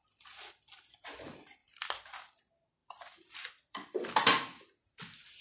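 Footsteps crunching on grit and rubble over a concrete floor: a string of irregular gritty scuffs, the loudest about four and a half seconds in.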